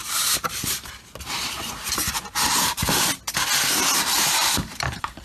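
Cardboard box and packaging being handled and moved about: rustling and scraping, loudest in the middle, with a few light knocks.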